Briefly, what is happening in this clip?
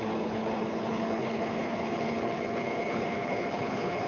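Supercharged 2ZZ 1.8-litre four-cylinder of a 2007 Lotus Exige S, heard from inside the cabin on a track lap.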